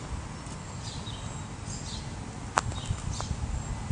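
Birds chirping in short, falling calls over a low rumble, with one sharp click a little after halfway.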